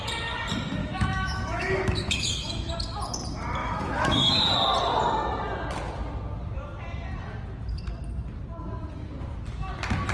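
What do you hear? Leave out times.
Basketball game in a large gym: voices shouting and calling out over a basketball bouncing on the hardwood court, all echoing in the hall.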